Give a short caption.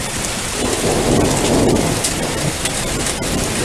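Steady rain falling.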